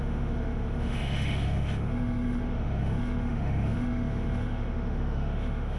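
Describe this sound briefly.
Kubota KX040 mini excavator's diesel engine running steadily under working load with a steady hum, as the bucket teeth are dragged through the soil to grub out palmetto roots.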